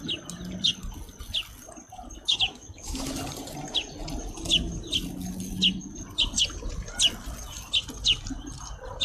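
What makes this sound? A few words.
sparrow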